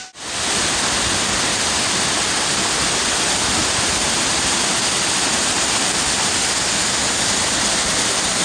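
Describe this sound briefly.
Waterfall in heavy monsoon flow, water pouring over rock.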